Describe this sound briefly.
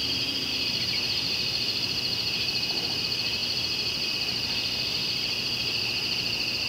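Steady, high-pitched chorus of night insects and frogs, in two unbroken shrill layers.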